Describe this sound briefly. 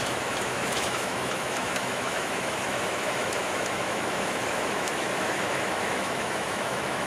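Steady running noise inside a tractor-trailer's cab at highway speed on a wet road: the diesel engine's drone under a constant hiss and rumble of tyres on wet pavement.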